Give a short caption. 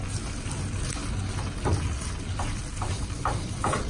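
Plastic spatula stirring and scraping kale in a nonstick frying pan.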